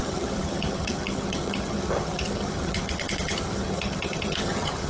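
Small switches in a lightsaber clamp switch box clicking as they are pressed and released: short sharp clicks, a few spaced ones at first, then a quick cluster about three seconds in and a few more after.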